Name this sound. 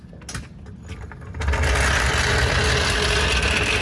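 impact wrench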